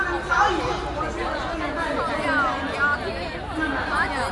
Ketagalan Boulevard, Taipei - Taiwan LGBT Pride
27 October, 17:09